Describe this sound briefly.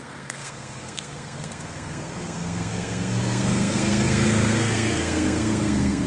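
A motor vehicle's engine running close by.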